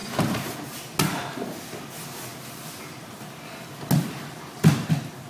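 Aikido breakfall and pin on a padded mat: a few short thumps and rustles of gi cloth as the partner is thrown down and held, with the louder ones about a second in and twice around four and a half seconds in.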